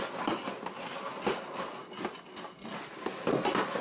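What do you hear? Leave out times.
Metal scoops scraping and clinking against a stainless steel tray as popcorn is tossed and stirred, with the dry rustle of the popcorn; the clatter is irregular.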